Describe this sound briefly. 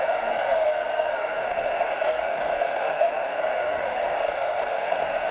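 Steady hiss of a radio receiver's noise while listening for moonbounce echoes, held in a narrow band like noise through a narrow filter.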